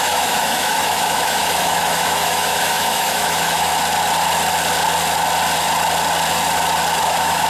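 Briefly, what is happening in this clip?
Milling machine driving an end mill through brass, a quarter inch deep.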